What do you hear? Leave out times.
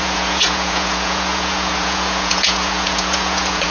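Light clicks and taps as a small plastic squeeze bottle of red acrylic paint is handled over a glass jar.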